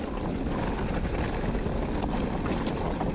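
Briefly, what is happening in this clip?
Wind buffeting the microphone of a camera riding along on a mountain bike at speed, with scattered clicks and knocks from the bike going over a rough trail.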